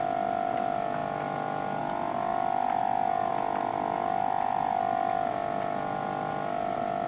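72 MHz signal from an EFLY-100B FM RC airplane transmitter, picked up by a homemade ADRF6850-based radio receiver and heard as a steady buzzing tone whose pitch wavers up and down in the middle. A short click near the end.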